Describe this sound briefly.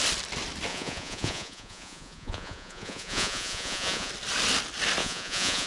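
Packing cushioning material crinkling and rustling as it is crumpled and stuffed into a cardboard shipping box, in irregular bursts with short pauses.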